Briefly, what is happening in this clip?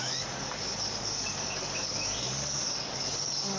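A cricket-like high chirring over a low tone pattern that steps in pitch.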